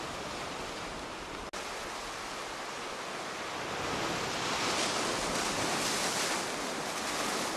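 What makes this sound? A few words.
surf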